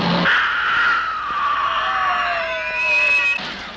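A woman's long, high-pitched scream, slowly falling in pitch, with a shriller cry joining near the end before it cuts off.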